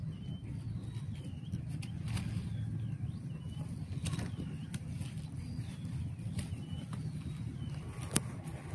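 Small birds chirping faintly and repeatedly over a low steady rumble, with a few light clicks and one sharper click about eight seconds in.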